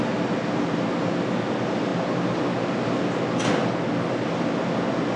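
Steady mechanical hum and hiss of running kitchen equipment, with a brief rustle about two-thirds of the way in.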